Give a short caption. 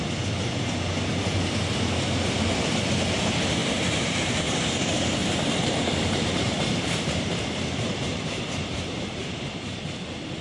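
Saemaeul passenger train running through a station at speed, its coaches' wheels rumbling and clattering over the rails.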